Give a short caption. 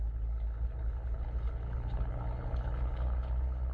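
Exhaust note of a 2009 Chevrolet Cobalt SS's turbocharged 2.0-litre four-cylinder through a TurboXS RFL exhaust and catless downpipe, heard from outside the moving car.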